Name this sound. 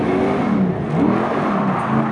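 car engine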